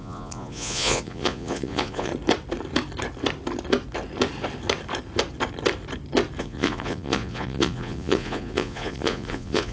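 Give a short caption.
Close-miked chewing of raw seafood, a steady run of wet clicks and smacking mouth sounds with occasional louder crunches.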